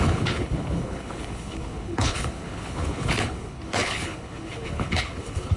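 Rustling handling noise, then two sharp clicks about two seconds apart, with a few fainter ticks in between and after.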